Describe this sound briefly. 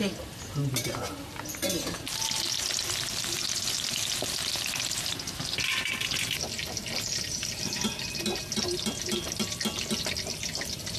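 Oil sizzling in a metal wok over a wood fire as food fries, with a metal spatula stirring in the pan. The sizzle swells and fades in long stretches.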